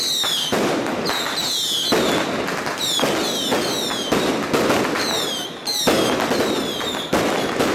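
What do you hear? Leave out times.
A long string of firecrackers crackling in a continuous rapid run of sharp pops, with a thin high whistle above it. It is the salute set off to greet a deity's palanquin in a Taiwanese temple procession.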